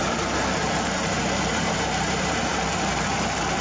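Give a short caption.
Mitsubishi Lancer Evolution VIII's turbocharged 2.0-litre 4G63 four-cylinder engine.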